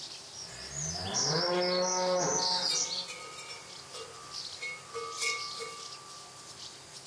Single moo, with birds (Swallow) chirping and cowbell in background . Matched Stereo Pair (Clippy XLR, by FEL Communications Ltd) into Sound Devices Mixpre-3
mooing, farm, barn, cattle